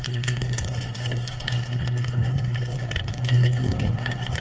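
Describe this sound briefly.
Underwater ambience picked up by a submerged camera: dense, irregular clicking and crackling over a steady low hum.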